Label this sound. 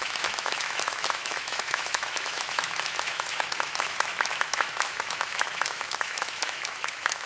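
applause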